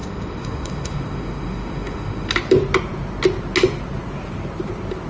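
Light clicks and taps of a cross-head screwdriver and a small screw against a self-balancing scooter's plastic shell as the screw is set in place and driven in, with a quick cluster of about six sharper clicks in the middle.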